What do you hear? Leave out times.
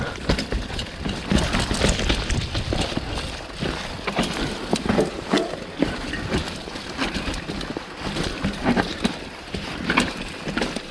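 Water sloshing and splashing close to the microphone, irregular and continuous.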